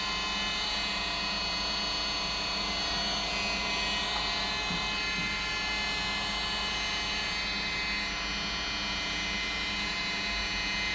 Margarethenhöhe, Essen, Deutschland - essen, laubenweg, tram station
An der Strassenbahnhaltestelle Laubenweg - Der Klang der Ankunft einer Bahn, ein kurzer Halt, die Weiterfahrt. Der Klang verschwindet im allgemeinen Rauschen des Stadtverkehrs.
At a tram station - the arrival of the tram, a short stop and the departure fading into the city traffic sound.
Projekt - Stadtklang//: Hörorte - topographic field recordings and social ambiences